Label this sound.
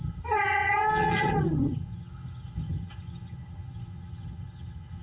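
cat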